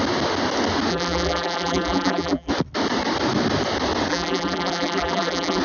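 S-Box spirit-box ghost scanner sweeping through radio stations, set to speed 4 in reverse, giving a steady hiss of radio static. The static cuts out twice for a split second near the middle.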